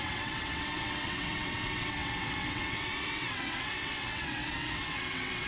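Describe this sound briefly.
GEPRC CineLog 35 cinewhoop's brushless motors and ducted propellers whining in flight.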